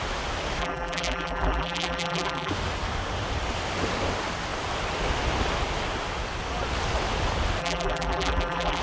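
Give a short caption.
Wind rumbling on the microphone over the steady wash of surf.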